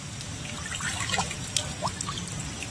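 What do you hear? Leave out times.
Stream water trickling and sloshing around a person's legs as he wades knee-deep.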